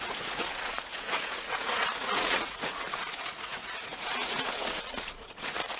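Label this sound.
aluminium foil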